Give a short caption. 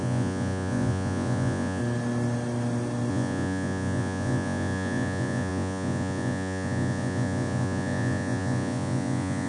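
Beckman J2-21 refrigerated centrifuge running up to speed: a steady low hum with a faint whine that slowly rises in pitch as the rotor accelerates from about 4,000 toward 10,000 rpm.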